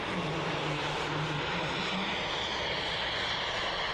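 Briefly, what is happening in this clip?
Engine of a quarter-scale model F-104 Starfighter jet in flight.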